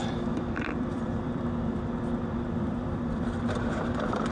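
Steady low mechanical hum and rumble, with two light knocks, one about a second in and one near the end.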